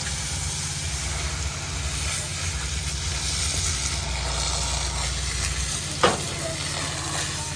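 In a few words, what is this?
fire hose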